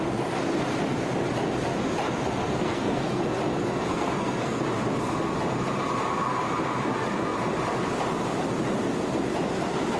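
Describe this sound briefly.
R62A subway train running through the station without stopping, passing close by with a loud, steady rumble.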